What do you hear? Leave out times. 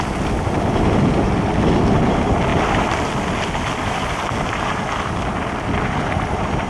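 Wind buffeting a helmet-mounted camera's microphone over the rumble of a hardtail mountain bike rolling fast along a dirt singletrack.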